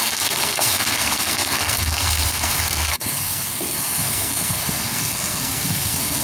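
Flour-coated sweet corn kernels deep-frying in hot oil: a steady sizzle with light crackling. It breaks off sharply about three seconds in, then carries on a little quieter.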